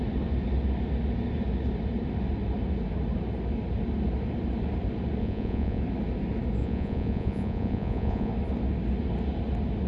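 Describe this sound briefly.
Shinkansen bullet train running at speed, heard from inside the passenger cabin: a steady rumble with a faint high whine over it.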